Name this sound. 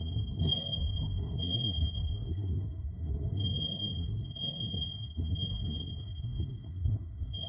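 smoke alarm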